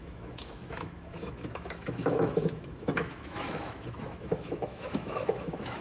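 Hands handling and fitting a plastic wiring harness and its connectors in a car's engine bay: irregular small clicks, rattles and rubbing, with a sharp click about half a second in and a busier run of clicks midway.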